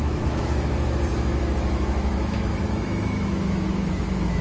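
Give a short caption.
Cummins B6.7N natural-gas engine of a Grande West Vicinity transit bus, heard from inside the rear of the cabin, pulling the bus along through its Voith four-speed automatic.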